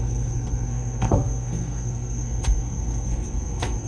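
Knife cutting through watermelon and knocking on a plastic cutting board, a few separate knocks with the loudest about a second in. Under it runs a steady high chirring of crickets and a low hum.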